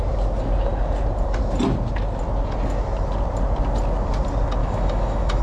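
Kawasaki KLX300 dual-sport motorcycle being eased down a metal loading ramp off a truck. Under a steady low rumble there is one sharp clunk about two seconds in, with faint light ticks scattered through.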